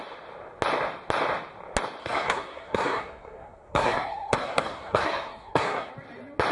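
Handgun fired about a dozen times at an uneven pace, some shots in quick pairs, each shot sharp with a brief echo.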